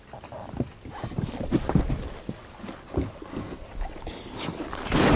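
Irregular knocks, clicks and low thuds of handling, with a short loud rush of noise about five seconds in.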